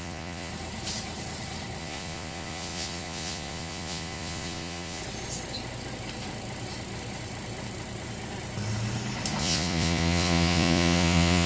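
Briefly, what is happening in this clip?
Six-cylinder MAN D2866 diesel of a MAN NL263 city bus, heard from inside the passenger cabin.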